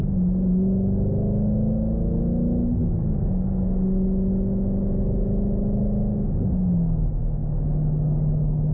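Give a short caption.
2002 C5 Corvette's LS1 V8 with a cold air intake, heard from inside the cabin.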